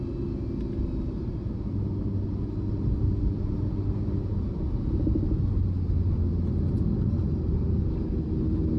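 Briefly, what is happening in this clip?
Audi R8 V10 Spyder's 5.2-litre V10 running at moderate road speed, heard from inside the cabin along with tyre and road noise.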